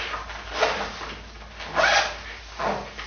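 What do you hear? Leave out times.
A CoolChange fabric bicycle bag being handled at its side pockets.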